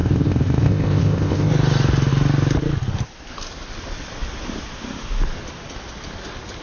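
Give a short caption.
Enduro dirt bike engine (Sherco) under the rider, revving up and down as it pulls over rough singletrack.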